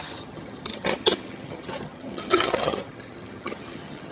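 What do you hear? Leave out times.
Steel brick trowel working mortar and bricks: scattered sharp taps of the trowel on brick, with a few short scrapes of mortar being spread and cut off.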